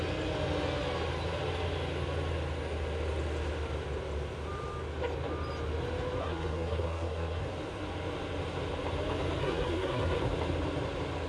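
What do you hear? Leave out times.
Heavy diesel engine of a Shantui crawler bulldozer running steadily under load while pushing dirt.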